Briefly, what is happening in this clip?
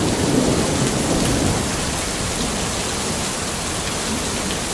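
Heavy rain falling steadily and splashing on a wet surface.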